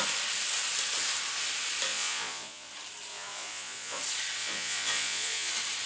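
Beef strips and sliced onions sizzling in a granite-coated non-stick frying pan while a spatula stirs them, with a few short scrapes and knocks of the spatula against the pan. The sizzle drops briefly about two and a half seconds in, then picks up again.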